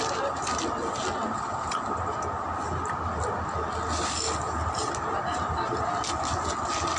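Clear plastic bag crinkling and crisp chicharon pieces rustling as a hand picks through them, a run of small irregular crackles with a louder burst about halfway through, over a faint steady hum.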